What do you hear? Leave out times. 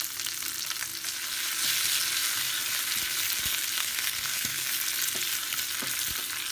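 Green chillies, curry leaves and dried red chillies sizzling in hot oil in a small steel pan while a wooden spatula stirs them.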